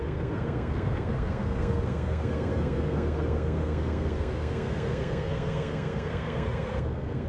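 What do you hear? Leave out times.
Bobcat skid-steer loader's diesel engine running steadily under load as it pushes snow with a front plow. The sound shifts abruptly several times.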